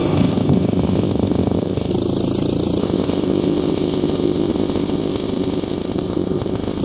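Propeller aircraft engine running steadily, a constant drone with a fast, even pulse.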